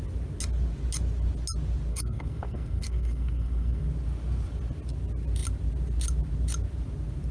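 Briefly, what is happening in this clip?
Hobby knife blade scraping mold lines off a small plastic kit part.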